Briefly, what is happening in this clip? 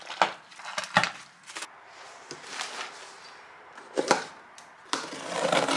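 Utility knife slicing open a cardboard box, with cardboard and plastic packaging being handled: irregular scraping, tearing and crinkling strokes broken by a few sharp knocks.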